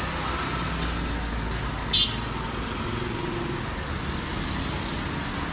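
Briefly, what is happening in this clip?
Road traffic passing close by: cars, motorcycles and a minibus, a steady rumble of engines and tyres.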